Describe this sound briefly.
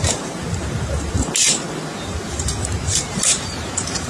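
Dry sticks and twigs clicking and cracking against each other as they are gathered and laid onto a bundle of firewood.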